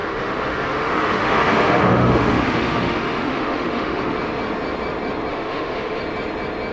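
Class 66 diesel locomotive's two-stroke V12 engine working as it draws a short autoballaster train slowly past. The sound swells to its loudest about one and a half seconds in, then eases.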